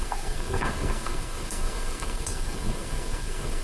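A few faint, scattered clicks of a computer mouse as the ladder-logic view is scrolled on screen.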